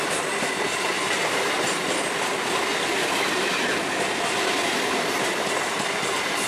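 Indian Railways passenger train passing close by, its wheels clattering over the rails in a loud, steady rush.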